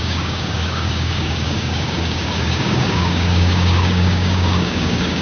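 Low, steady engine hum of a vehicle, swelling louder a little past halfway through and then easing off.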